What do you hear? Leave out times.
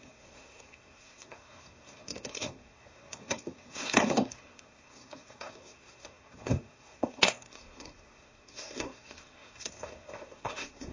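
Hand work on sandpaper: irregular scraping and rubbing on the abrasive paper, with scattered clicks and knocks of tools and wood pieces being handled.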